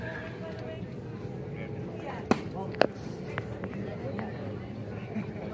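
A pitched baseball popping into the catcher's leather mitt: two sharp pops about half a second apart near the middle, over background chatter from spectators.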